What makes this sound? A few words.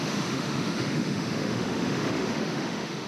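ocean waves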